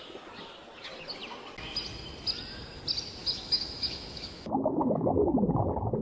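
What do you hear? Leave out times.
Outdoor ambience with small bird chirps.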